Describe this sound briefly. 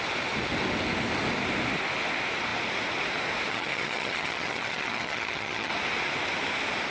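Muddy floodwater pouring steadily over the steps of a concrete dam weir and churning into white water below: a continuous rushing cascade.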